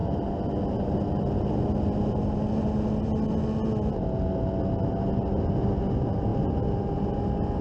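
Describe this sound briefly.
Onboard sound of a Formula Ford 1600 race car's Ford Kent 1.6-litre four-cylinder engine under hard acceleration. Its pitch climbs steadily in long pulls and drops sharply several times, over a constant rush of wind and road noise.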